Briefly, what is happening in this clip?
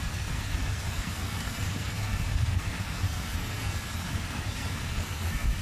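Small rocky stream running over boulders in little cascades: a steady rush and splash of water.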